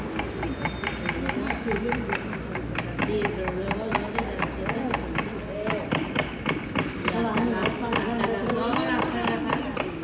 SBG, Plaça Dr. Griera - Viernes
Los viernes son el dia del mercado municipal en Sant Bartomeu. Aunque apenas son dos los puestos que se han instalado esta semana en la pequeña Plaça del Dr Griera, que hace también las veces de centro del pueblo y un habitual lugar de paso y encuentro para los vecinos.
St Bartomeu del Grau, Spain